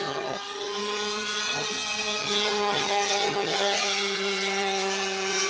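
A steady motor drone at an even pitch, sagging slightly lower near the end.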